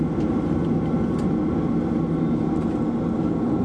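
Cabin noise inside a Boeing 737-700 from a seat by the wing: the CFM56-7B jet engines running steadily on the ground, a dense hum of several steady tones over a low rumble.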